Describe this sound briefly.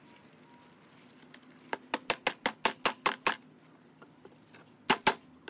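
Claw hammer striking a wooden block held against damp bentonite refractory mix in a wooden form, in quick bursts of two to five sharp knocks with short pauses between them. The mix is being tamped into a more rectangular shape.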